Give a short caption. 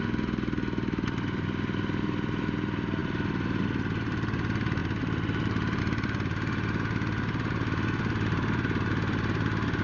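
Two-wheel walking tractor's single-cylinder diesel engine running steadily under load as it pulls a trailer of rice sacks through deep paddy mud.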